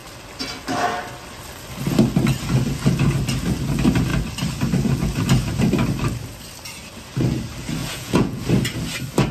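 Large carbon-steel wok being stir-fried over a commercial gas wok burner: the burner's steady rumble and hiss, food sizzling, and a ladle scraping and knocking against the wok. The stirring and clatter pick up about one and a half seconds in and come in quick irregular strokes.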